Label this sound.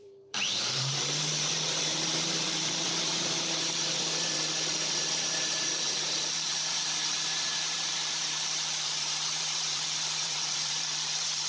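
belt grinder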